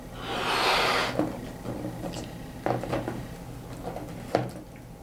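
A long breath blown into a rubber balloon to inflate it, then a few short clicks and rubbing sounds of the rubber as the balloon is knotted.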